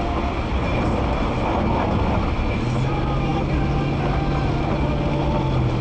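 Steady road and engine noise inside a car driving on a wet road in the rain, with the windshield wipers sweeping. A steady low hum joins about halfway through.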